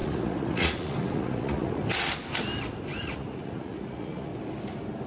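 Cordless impact wrench hammering on a nut under a trailer axle, with a few sharp metallic clanks.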